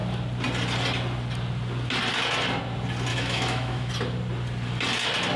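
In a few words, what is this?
turntable bearing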